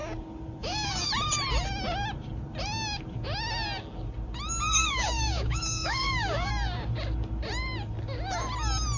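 Newborn British Shorthair kittens mewing repeatedly: about a dozen short, thin, high cries, each rising then falling in pitch, one or two a second.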